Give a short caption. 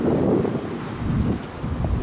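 Wind buffeting the microphone in uneven gusts that swell and fade.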